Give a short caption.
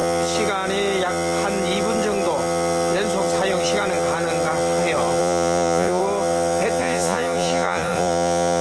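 Greenworks 40-volt cordless air compressor running steadily on its battery, a constant hum that holds one pitch.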